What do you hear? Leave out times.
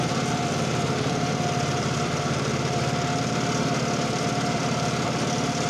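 Homemade bandsaw mill's 8 hp Harbor Freight single-cylinder gasoline engine running steadily at speed.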